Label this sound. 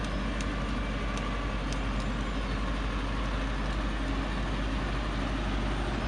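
truck engine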